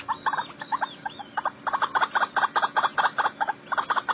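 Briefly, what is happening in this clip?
White-breasted waterhen calling.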